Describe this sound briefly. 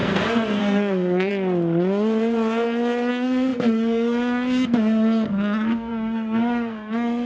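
Honda Civic Type R R3 rally car's naturally aspirated four-cylinder engine at full stage pace, approaching from far off and growing loud as it passes, its note rising and dropping with gear changes and lifts.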